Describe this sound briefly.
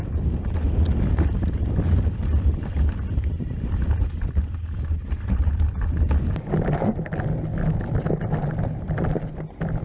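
Wind buffeting the microphone of a camera on a downhill mountain bike at speed.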